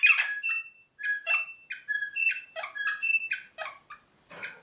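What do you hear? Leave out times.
Eastern rosella parrot calling.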